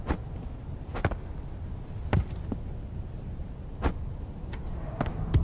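Five sharp knocks, irregularly spaced a second or so apart, over a low, steady rumble.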